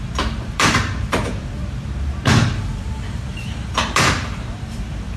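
Three sharp thumps about a second and a half apart, each with a faint click just before it, as hands thrust down on a patient's lower back on a padded treatment table during spinal manipulation; the middle one is the loudest.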